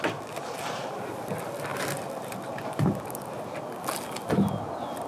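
Wooden knocks and scrapes of a long log being lifted and set down on top of a log wall, with dull thumps about three and four and a half seconds in and a sharp click near the end.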